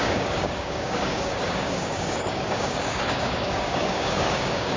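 Autorack cars of a freight train rolling past at speed, their steel wheels on the rails making a steady, even noise.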